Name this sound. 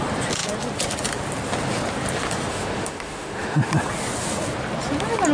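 undergrowth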